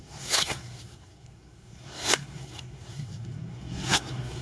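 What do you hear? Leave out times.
White polystyrene foam snapped and crumpled by hand.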